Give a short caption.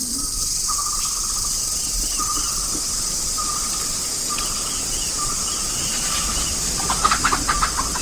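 Jungle ambience: a steady high hiss of insects under birds calling.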